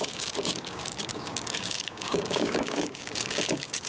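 Crinkling and crackling of a metallised anti-static bag holding a Seagate hard drive, handled and lifted out of its packaging, with louder crackles in several irregular spells.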